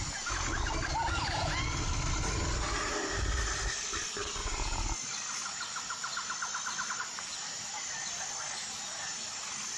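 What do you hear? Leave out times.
Outdoor birdsong.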